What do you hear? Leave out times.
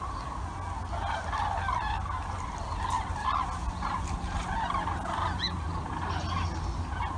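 A migrating flock of common cranes calling continuously overhead, a dense chorus of overlapping trumpeting calls from many birds at once.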